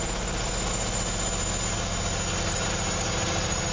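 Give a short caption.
Kenworth semi-truck's diesel engine running steadily, heard from inside the cab.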